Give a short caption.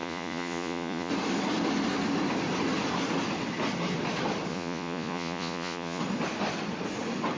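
Freight train of tank cars and container wagons rolling past, its wheels clacking rapidly over the rail joints over a steady rumble.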